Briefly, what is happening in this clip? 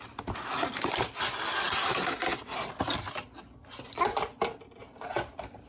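A cardboard gift box and its paper and foil packets being handled.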